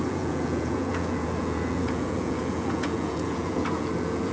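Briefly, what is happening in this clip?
JCB 3DX backhoe loader's diesel engine running steadily under hydraulic load as the backhoe arm digs and swings soil.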